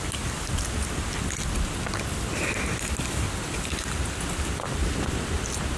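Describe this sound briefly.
Eggshell crackling in small, irregular clicks as a cooked egg is peeled by hand.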